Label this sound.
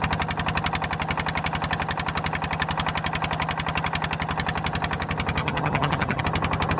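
boat engine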